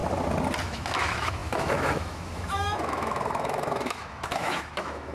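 Skateboard wheels rolling on concrete, with sharp clacks of the board popping and landing, the loudest impacts a little past halfway.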